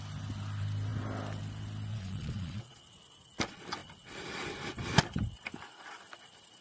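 A steady low engine hum that stops suddenly about two and a half seconds in, followed by a few sharp clicks.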